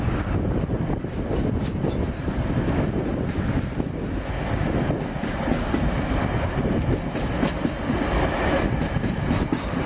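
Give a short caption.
Freight train wagons rolling steadily across a steel rail bridge, their wheels rumbling and clattering on the rails.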